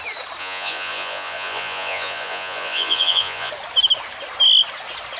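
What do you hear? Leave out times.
White-rumped shama singing over the steady rush of a shallow stream.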